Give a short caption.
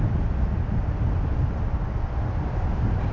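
A car driving on town streets: steady road and engine noise.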